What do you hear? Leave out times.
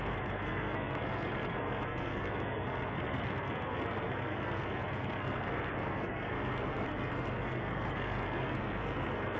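The boat's engine runs steadily with a loud, constant low hum, under an even rushing noise.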